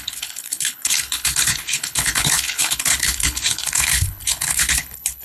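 A utility knife blade cutting into a dry, crumbly block of soap, making a rapid run of crisp crunching and scraping cuts. The cutting stops near the end, with one short last cut just before the end.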